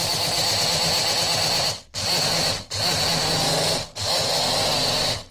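Braun stick blender driving its chopper attachment, grinding coarse citric acid crystals into fine powder. The motor runs in pulses of one to two seconds with short breaks between them, under a steady high whine.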